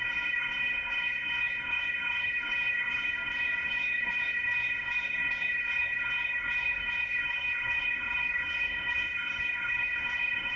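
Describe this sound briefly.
Railroad grade-crossing warning bell ringing steadily, a fast, even run of metallic strokes that keeps on without a break.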